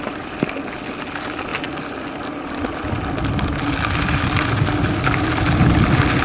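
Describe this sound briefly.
Mountain bike rolling down a loose dirt and gravel road: tyre noise on the gravel.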